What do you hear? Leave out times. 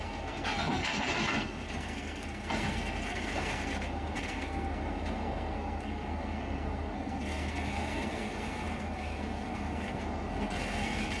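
Diesel locomotive's engine running steadily as it shunts a train of loaded flat wagons.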